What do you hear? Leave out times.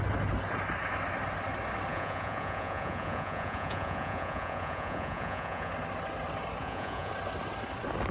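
Diesel engines of a Komatsu excavator and a tri-axle dump truck running.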